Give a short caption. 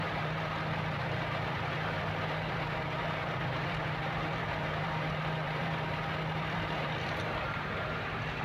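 A steady low hum from a running motor, with an even hiss above it and no change in level.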